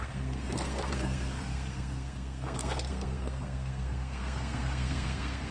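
Small sedan's engine running low and steady as the car drives off over gravel, with two brief rougher rushes of tyre or road noise.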